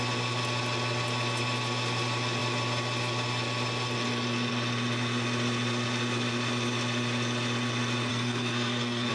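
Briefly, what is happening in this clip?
Metal lathe running steadily under power, its spindle drive giving a constant low hum with a high whine over it, while the cutting tool turns down the diameter of a small steel lifter for a model radial engine.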